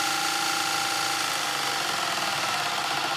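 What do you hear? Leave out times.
Lagler Hummel 8-inch belt floor sander running at full speed with a steady whine.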